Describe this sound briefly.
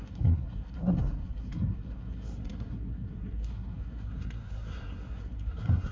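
Low steady rumble inside a parked car, broken by a few short, dull thumps. The scanner is silent while it scans, with no transmission coming through.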